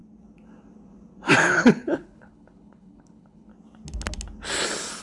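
A man's stifled laughter with his hand over his mouth: a short voiced laugh about one and a half seconds in, then near the end a bump and a long breathy exhale.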